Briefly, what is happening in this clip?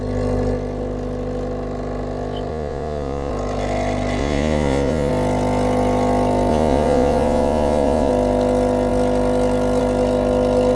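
Clinks and knocks of glass cups and the portafilter being set in place on a Breville Barista Pro espresso machine.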